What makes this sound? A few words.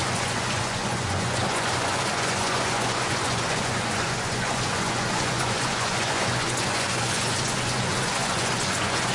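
rainstorm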